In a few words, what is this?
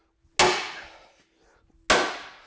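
sledgehammer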